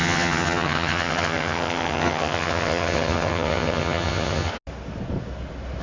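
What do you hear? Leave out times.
Mitsubishi Canter light trucks driving past on a highway: a low diesel engine hum under tyre and road noise that swells as a truck passes close.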